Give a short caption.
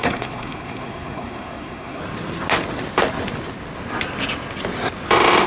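Scattered sharp metallic clicks and light taps as a small aluminium tool and a bench vise are handled while fitting rubber slingshot tubing.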